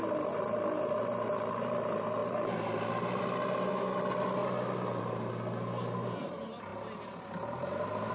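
Diesel engines of a JCB backhoe loader and a John Deere 5045D tractor running steadily. About two-thirds of the way through, the engine sound drops away for a second and then picks up again.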